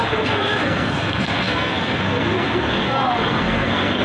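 A cough right at the start, then a steady rushing background noise with a few faint, short vocal sounds about three seconds in.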